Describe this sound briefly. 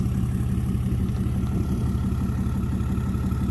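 A 6.7-litre Cummins turbodiesel in a chipped and emissions-deleted Ram 2500, idling steadily.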